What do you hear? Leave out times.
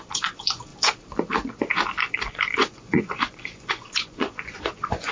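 A mouthful of asparagus spear being bitten and chewed.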